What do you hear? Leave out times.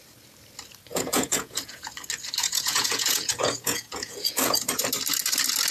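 Wire whisk beating wheat starch into milk in a glass bowl.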